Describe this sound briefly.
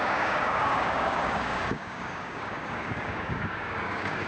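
Steady vehicle traffic noise, a continuous rushing haze.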